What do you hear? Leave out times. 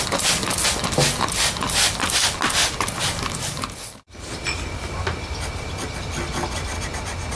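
Trigger spray bottle spritzing liquid woodworm treatment into a wooden trough, many short hissing sprays in quick succession.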